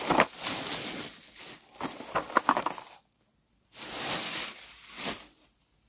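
Bubble wrap and thin plastic wrapping crinkling and rustling as a parcel is unwrapped by hand, in a few short stretches broken by two brief dead-silent gaps.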